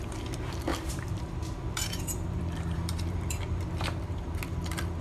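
Knife carving a roasted chicken leg on a plastic cutting board: a few faint scattered clicks and scrapes of the blade against the board, over a low steady hum.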